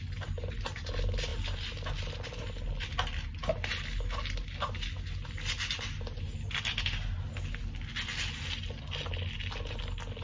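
Mother cat licking and grooming a kitten at close range: irregular soft wet licking and fur-rustling noises with small clicks as the kittens shift and nurse.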